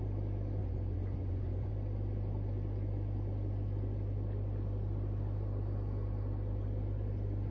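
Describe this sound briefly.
Aquarium air-pump setup running: a steady low hum under a continuous bubbling hiss from the air-driven sponge filter.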